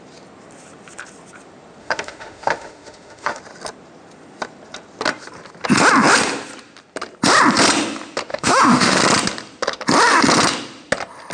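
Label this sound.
impact wrench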